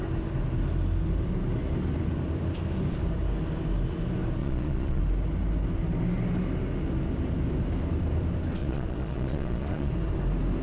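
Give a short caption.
Isuzu Cubic city bus's diesel engine pulling away and running, heard from inside the passenger cabin as a steady low rumble with road noise.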